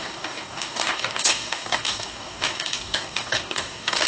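Paper backing strip of a roll of adhesive dots being handled and pulled, giving irregular small clicks and crinkles, louder about one and a half seconds in and again near the end.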